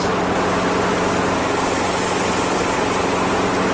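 Briggs & Stratton single-cylinder mower engine running steadily after starting on the first pull of the recoil starter.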